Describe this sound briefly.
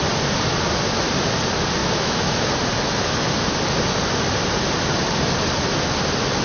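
The Tietê River in flood after heavy rains, its white water rushing over rocky rapids and falls as a steady, unbroken noise.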